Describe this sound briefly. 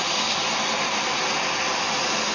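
Small hand-held propane torch burning with a steady, even hiss, its flame heating a U-joint clamped in a vise to melt the plastic retainer inside, which is taken to be urethane.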